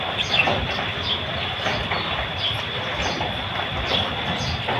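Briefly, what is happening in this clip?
A puppy chewing food from a plastic tub, with small birds chirping irregularly around it and a steady high-pitched tone over everything.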